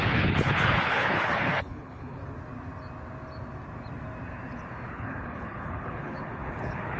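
A Boeing 737's jet engines running loud during its landing rollout, cut off abruptly about one and a half seconds in. Then comes the much quieter, steady sound of a Boeing 777 on final approach, a faint engine whine over it, slowly growing louder.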